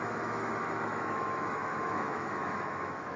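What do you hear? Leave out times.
1969 Polaris Mustang snowmobile's 372 cc JLO two-stroke engine running under way, its pitch rising and falling with the throttle.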